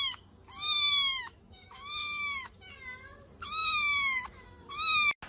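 Young kitten meowing repeatedly: about six high-pitched meows in quick succession, each rising and then falling in pitch, one of them much fainter than the rest.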